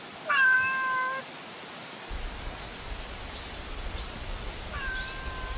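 Street cat meowing twice: a loud, held meow about half a second in and a softer one near the end. A few short, high chirps fall between the two meows.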